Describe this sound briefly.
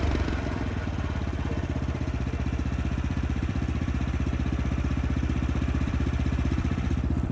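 An engine running steadily at a constant speed.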